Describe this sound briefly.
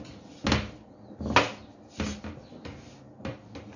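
Pizza dough being kneaded by hand on a glass tabletop, worked to bring out the gluten.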